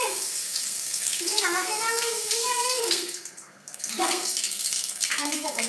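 Water from a tap or shower splashing steadily onto a tiled bathroom floor and over bathing birds, briefly stopping about three seconds in. Several long, level, pitched calls sound over the water.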